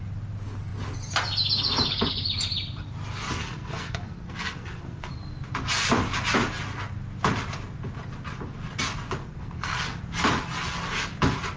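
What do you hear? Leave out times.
Irregular clinks and taps of a wrench on a vintage Ford tractor's hydraulic hose fittings.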